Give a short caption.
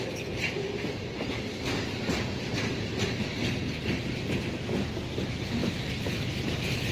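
A Norfolk Southern mixed freight train's cars rolling past close by: a steady rumble of steel wheels on rail with clickety-clack over rail joints.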